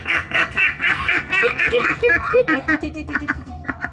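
Ducks quacking in a rapid, steady series, about four or five quacks a second, which grow quieter over the last second or so.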